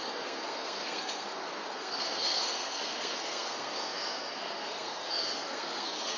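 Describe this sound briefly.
Outdoor ambience: a steady background hiss with a thin, steady high insect drone, and scattered short, faint high chirps of small birds a few times.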